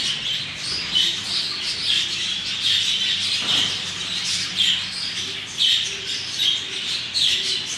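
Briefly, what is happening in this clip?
A roomful of caged small birds, budgerigars among them, chirping and chattering all at once in a dense, unbroken chorus of high, short calls.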